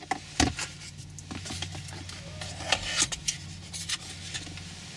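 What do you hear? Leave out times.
Hard plastic trim being handled and unclipped: scattered sharp clicks, snaps and light rattles. A wiring connector is unplugged from the Toyota RAV4's center console cluster and the wireless charger tray is pried out of its clips.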